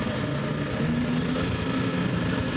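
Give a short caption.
Kubota DC70 Pro combine harvester's diesel engine running steadily under load as the machine harvests rice.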